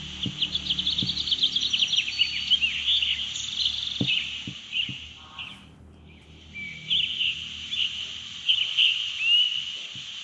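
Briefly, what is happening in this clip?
Recorded nature ambience: many small birds chirping and trilling in quick short calls over a steady insect-like hiss.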